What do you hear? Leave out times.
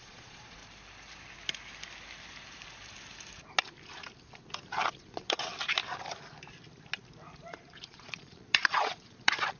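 Raw mutton pieces being stirred and turned with a plastic spatula in an aluminium pot, in a string of irregular short scraping strokes.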